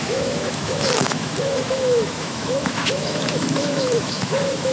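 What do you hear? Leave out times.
A pigeon cooing, a long run of soft, low coos in short repeated phrases.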